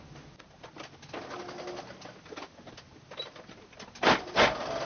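Domestic sewing machine stitching a short seam in a folded fabric strip, a light mechanical whirr and clicking, with two loud knocks a little past four seconds in.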